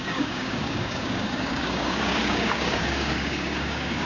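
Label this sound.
engine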